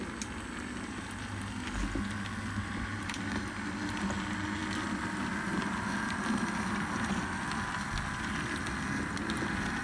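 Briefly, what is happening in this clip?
A model diesel shunter locomotive running slowly, with a faint motor whirr and light clicking of its wheels and the wagons' wheels over the rail joints and points.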